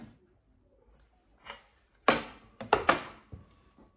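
Eating salad from a plastic bowl close to the microphone: about four sharp clatters and crunches from the fork and bowl, the loudest a little past the middle.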